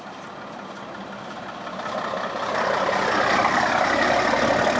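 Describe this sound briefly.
Scania 144 V8 truck accelerating past.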